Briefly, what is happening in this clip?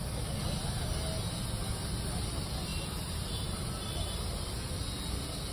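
Steady outdoor ambient noise with a heavy low rumble, and faint voices talking in the background.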